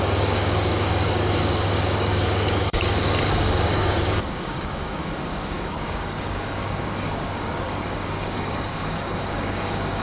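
A steady low hum, which drops abruptly to a quieter, thinner background about four and a half seconds in, with a few faint high chirps after the drop.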